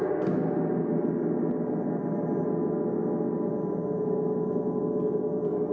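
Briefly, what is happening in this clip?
A 40-inch Mother Tesla gong played with a felt mallet.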